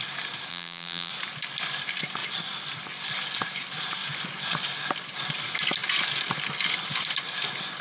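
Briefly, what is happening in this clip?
Mountain bike being ridden, with rattles and sharp clicks from the bike.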